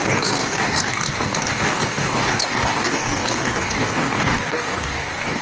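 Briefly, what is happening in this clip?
Frozen stir-fry vegetables landing in a hot non-stick pan with chicken, sizzling and crackling steadily.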